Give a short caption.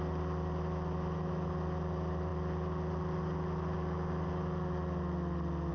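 Small aircraft engine and propeller running steadily in flight, heard from on board.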